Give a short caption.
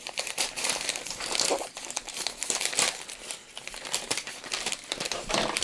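Plastic poly mailer crinkling and crackling as it is cut open along its edge with scissors and pulled apart by hand.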